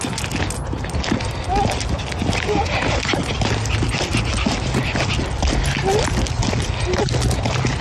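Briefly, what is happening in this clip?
Footsteps on an asphalt road: a toddler's rubber boots and a whippet's claws tapping as they walk, a run of short, irregular clicks.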